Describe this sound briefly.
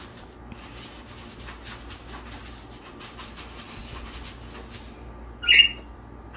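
Aluminium foil crinkling and rustling as it is pressed and smoothed by hand over a gas stovetop.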